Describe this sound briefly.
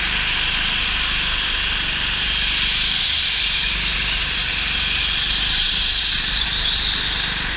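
Go-kart engine running at racing speed, heard from onboard the kart. The sound is steady and loud, with small dips in level a few times.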